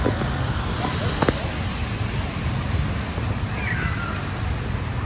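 Outdoor park ambience heard while walking: a steady low rumble with faint far-off voices, a couple of light clicks, and a short falling chirp about three and a half seconds in.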